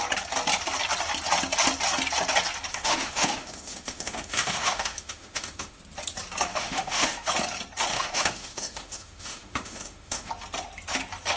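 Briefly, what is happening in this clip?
Silicone whisk beating a thin water-and-oil mixture in a stainless steel bowl: fast ticking and scraping against the bowl with liquid sloshing, easing off briefly a couple of times.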